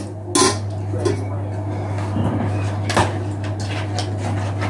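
A few scattered kitchen knocks while making lasagne: a sharp knock about half a second in, as of a container set down on the worktop, then lighter clicks of a utensil in a foil baking tray, over a steady low hum.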